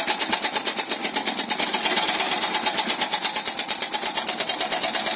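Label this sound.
hydraulic breaker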